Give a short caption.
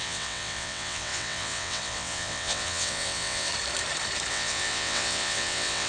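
Steady rain, with water running and splashing down a copper rain chain of hand-hammered cups, scattered drops ticking.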